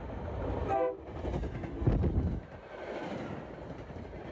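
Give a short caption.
MBTA commuter rail train approaching and rolling past at close range: the rumble of wheels on rail grows, with clickety-clack from the bilevel coaches.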